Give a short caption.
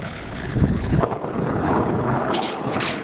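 Skateboard on a flat bar and a stone plaza: several sharp clacks of the deck and trucks over the rumble of wheels rolling on marble paving, as the skater bails and the board runs loose.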